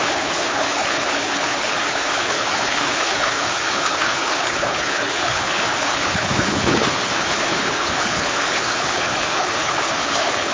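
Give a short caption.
Steady running water of a small stream, an even trickling rush.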